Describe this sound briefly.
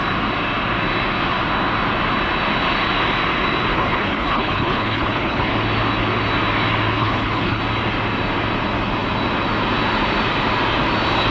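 Boeing 767-300ER's twin GE CF6 turbofans at taxi power.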